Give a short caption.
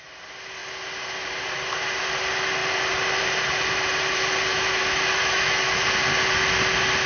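Manitou MRT 1850 rotating telehandler running, its diesel engine and hydraulics working the boom, with a steady whine over the engine hum.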